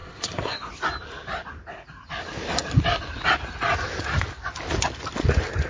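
Patterdale terrier panting as it trots, with scattered light taps of footsteps on the paved path.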